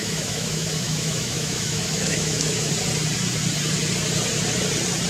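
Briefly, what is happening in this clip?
Steady low droning hum with a faint hiss over it, unchanging throughout, with no distinct event standing out.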